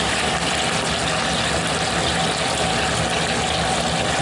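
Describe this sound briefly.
Sardine and bottle-gourd broth boiling in a wok, a steady bubbling hiss, with a steady low hum underneath.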